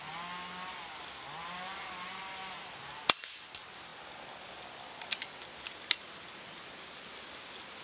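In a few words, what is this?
air rifle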